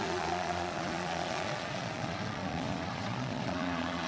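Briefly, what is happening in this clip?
A pack of late model stock cars racing on an oval track, many V8 engines running together at speed. The combined engine note rises and falls in long sweeps as the field circles the track.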